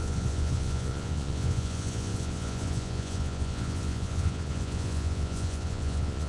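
Starship SN11's three Raptor rocket engines firing during ascent: a steady, low rumbling noise.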